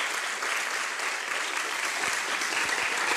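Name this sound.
applause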